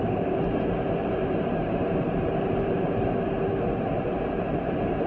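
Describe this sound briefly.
Steady engine and road noise of a vehicle driving along a road, with a faint steady hum running through it.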